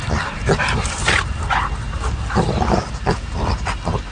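A basset hound and a boxer play-fighting, with a string of short, irregular dog vocalizations, one louder and sharper about a second in.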